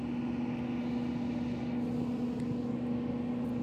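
A steady machine hum holding one constant low tone over a rushing noise, unchanging throughout.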